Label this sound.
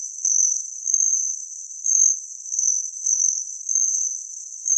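hummingbird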